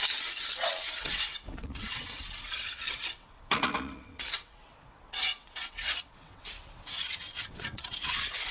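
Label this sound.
trowel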